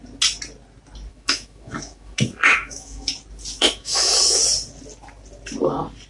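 Close-up eating sounds: wet mouth smacks and clicks of chewing rice and curry eaten by hand, with a half-second hiss of breath about four seconds in.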